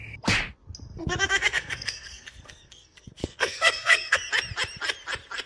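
A short whoosh under half a second in, then high-pitched giggling laughter in fast short bursts, in two runs with a pause of about a second between them.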